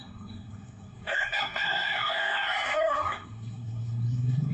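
A rooster crows once, a loud call of about two seconds that starts about a second in and falls away at the end. A low steady hum builds up near the end.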